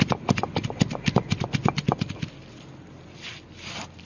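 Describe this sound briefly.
Stone roller of a grinding stone (ammi) crushing dried red chillies on the stone slab.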